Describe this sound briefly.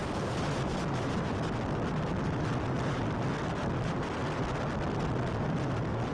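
Strong wind of 50 mph and more blowing across the camera microphone, a loud, steady rushing rumble.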